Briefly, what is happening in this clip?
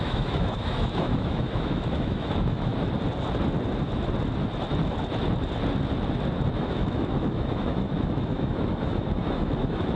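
Heavy wind rushing over the microphone of a Honda CBR250R at high speed, over the steady running of its single-cylinder engine. A thin steady high whine sits above it throughout.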